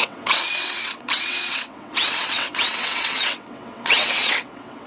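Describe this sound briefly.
Snap-on CT761 14.4-volt cordless 3/8-inch impact wrench run free in about nine short trigger pulls, its motor whine spinning up and dropping off with each one. The owner says it just doesn't sound right and wonders about the anvil.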